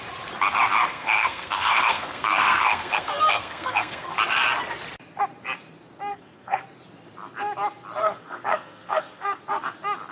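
Flamingos calling: short, loud honking calls for about five seconds, then a sudden change to a faster run of short grunting calls. A steady high-pitched whine sits under the later calls.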